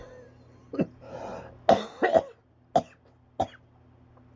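A man coughing in a fit of about six sharp coughs spread over some four seconds, breaking off his speech.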